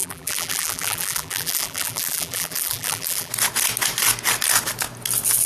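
Salt and pepper sprinkled by hand onto raw beef short ribs on a plate: a run of quick, irregular crisp ticks, several a second, over a faint steady hum.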